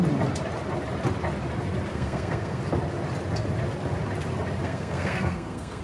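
Steady low rumble of a moving vehicle, with scattered clicks and knocks; it eases a little near the end.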